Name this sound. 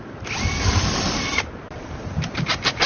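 nail gun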